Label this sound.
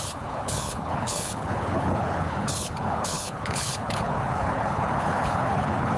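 spray can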